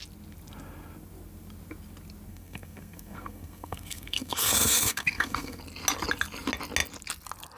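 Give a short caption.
Close-miked eating of sauced boneless fried chicken with stir-fried ramen noodles.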